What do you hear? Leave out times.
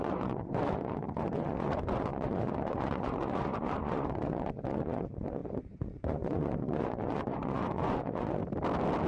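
Wind buffeting the camera's microphone: a loud, rough rumble that rises and falls in gusts.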